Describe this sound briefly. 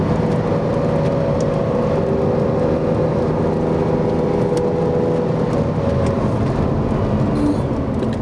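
Ferrari Testarossa's flat-12 engine heard from inside the cabin while driving hard.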